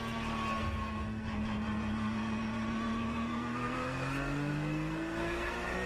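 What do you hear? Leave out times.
Porsche 997.1 GT3 Cup race car's flat-six engine heard from inside the cockpit.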